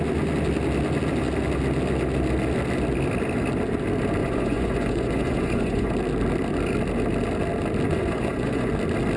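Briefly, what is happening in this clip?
Twin small two-stroke engines of a Lazair ultralight droning under heavy wind rush over the airframe.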